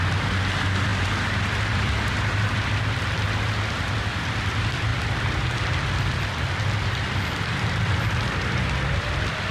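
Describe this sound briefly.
Heavy rain falling steadily on a wet street, with cars driving through the water on the road.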